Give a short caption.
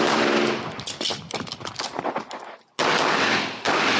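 Semi-automatic pistol shots fired in quick strings during a practical shooting course of fire.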